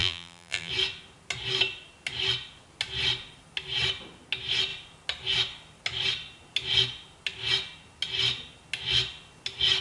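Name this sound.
filing and sanding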